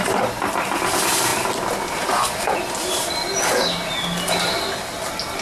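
Coloured pencils clicking and rustling as they are picked through to find the lilac one, with a few faint, brief bird chirps in the background.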